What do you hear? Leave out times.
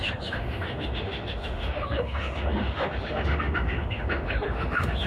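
Appenzeller Spitzhauben chicken giving a quiet, rapid stream of soft clucks and trills, the contented sound of a happy chicken being stroked.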